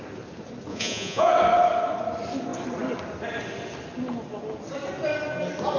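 Badminton play on an indoor court: a racket strikes the shuttlecock with a single sharp crack about half a second in, followed half a second later by a loud held tone of about a second, the loudest moment, with voices near the end.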